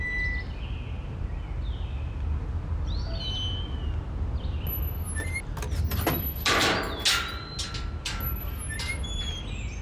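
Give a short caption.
Small birds chirping and whistling.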